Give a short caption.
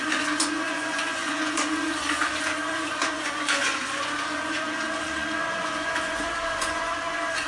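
Electric vertical juicer running on carrots: a steady motor hum whose pitch dips slightly now and then as it takes the load, with a few sharp cracks as carrot sticks are crushed in the chute.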